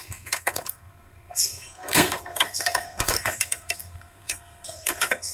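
Plastic clicks and knocks of a VHS cassette being handled, with short rustling between them; the two loudest knocks come about two and three seconds in.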